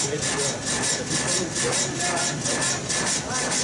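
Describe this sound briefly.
Vertical reciprocating frame saw (sash saw) running and cutting through a log.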